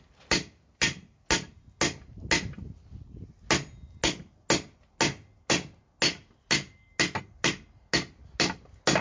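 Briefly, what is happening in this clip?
Hammer blows on the steel wishbone of a VW T25/Vanagon upper control arm, driving out its old bushings, whose rubber has perished.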